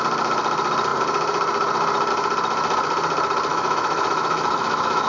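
1938 Bridgeport M-head milling machine running, its end mill cutting into a metal cylinder block under flood coolant: a loud, steady mechanical drone with a fast, even rhythm. It cuts off abruptly near the end, leaving a much quieter hiss.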